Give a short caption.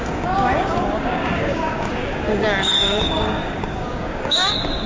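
Wrestling-tournament hall sound.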